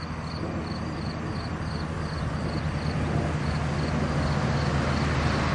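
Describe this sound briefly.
Outdoor storm ambience.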